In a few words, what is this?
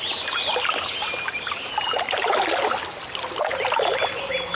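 water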